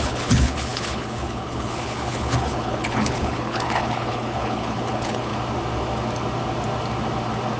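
A person chewing a mouthful of burger, with scattered wet mouth clicks, over a steady low hum; a short thump about half a second in.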